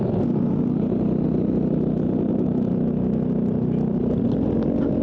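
Yamaha Mio Gravis scooter's 125 cc engine running steadily under throttle while riding through soft sand. Its pitch rises a little about four seconds in and drops back near the end.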